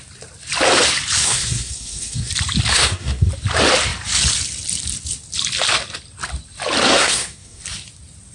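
Wet cast net being hauled out of a pond, with repeated swishes of water sloshing and streaming off the mesh as it is pulled up and lifted.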